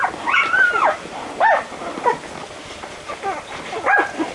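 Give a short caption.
Newborn Barbet (French water dog) puppies squeaking, many short high-pitched calls coming in bursts with brief lulls, as the litter nuzzles in to nurse from their mother.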